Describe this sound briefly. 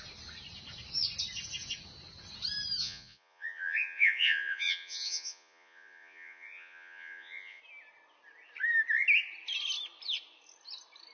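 Wild birds chirping and calling, with quick arching chirps and short trills over a steady high-pitched hum.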